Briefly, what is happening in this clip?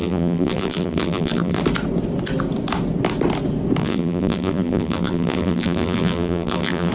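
Raw rice grains being chewed, cracking between the teeth in a rapid, irregular run of sharp crunches.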